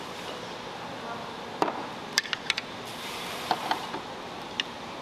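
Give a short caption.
Plates and small bowls being set down one after another on a table: irregular sharp clinks and knocks of dishes, sometimes two close together, over a steady murmur of room noise.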